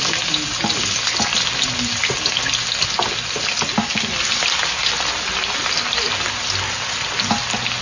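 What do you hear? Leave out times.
Minced garlic dropped into hot vegetable oil in a wok.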